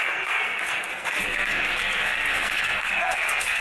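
Steady clapping and crowd noise from spectators, with a few short shouted voices near the end. Faint sharp knocks of a table tennis ball on bats and table sound through it.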